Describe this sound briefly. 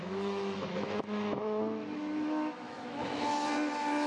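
Hillclimb race cars accelerating hard uphill one after another, among them a BMW E34 5 Series saloon and a widened VW Golf Mk2. The engines rev high and drop in pitch at each upshift, repeatedly through the passage.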